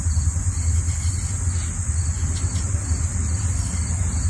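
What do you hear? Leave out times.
Insects, crickets or similar, trilling steadily in a high, even buzz.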